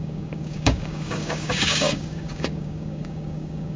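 Inside a car cabin, a steady low hum runs under a sharp click about a second in, followed by a short hissing slide lasting under a second, like an overhead sunroof or its shade being worked from the roof console.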